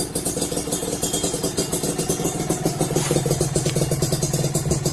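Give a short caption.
Kawasaki KRR two-stroke motorcycle engine idling steadily on its own, with no choke, after its carburettor was set up with a larger pilot jet: the small-pilot-jet stalling problem is cured.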